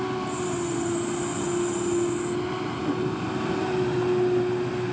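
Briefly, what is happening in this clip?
Mitsubishi Triton pickup's engine held at high, nearly steady revs as the truck drives through deep mud.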